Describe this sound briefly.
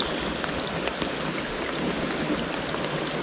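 Shallow freestone trout stream running over a gravel bottom: a faint, steady rush of moving water with scattered small ticks and trickles.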